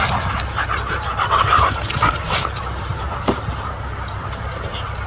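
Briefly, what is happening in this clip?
German Shepherd dogs panting as they run and play.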